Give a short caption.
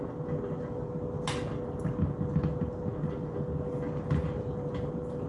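Dishes and utensils being handled at a kitchen counter: occasional clinks and knocks over a steady hum.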